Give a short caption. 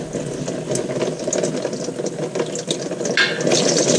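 Old transmission fluid draining from a ZF 8-speed automatic's pan and splashing into a plastic tub.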